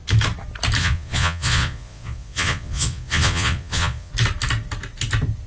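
Typing on a computer keyboard: two runs of irregular keystrokes with a brief pause between them.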